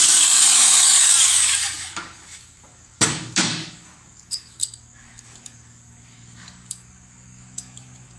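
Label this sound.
impact wrench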